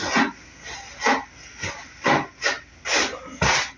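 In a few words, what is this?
hairbrush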